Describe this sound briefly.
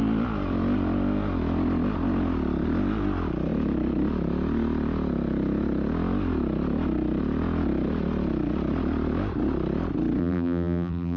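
Motocross bike engine heard close from the rider's helmet, running hard with the revs rising and falling again and again as the bike is ridden over rough ground.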